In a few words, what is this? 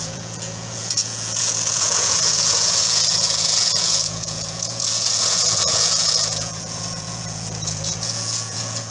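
excavator mulcher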